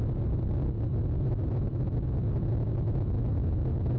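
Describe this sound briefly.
Steady, loud low rumble of outdoor noise on a live-stream nest camera's microphone, with no distinct bird calls standing out.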